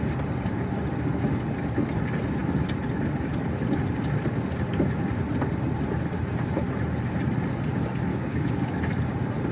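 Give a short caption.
Steady rain falling in a thunderstorm, with scattered sharper ticks of individual drops.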